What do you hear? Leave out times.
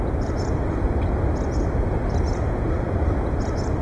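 Series of short, repeated bird calls over steady wind noise on the microphone, starting after a moment of silence.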